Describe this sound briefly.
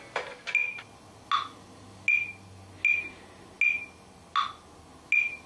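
Metronome app on an iPhone ticking through a passive horn amplifier: sharp clicks at a steady beat of about 80 a minute, every fourth click accented.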